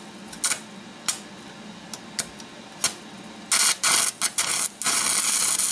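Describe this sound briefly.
Electric arc welding: the arc is struck briefly several times.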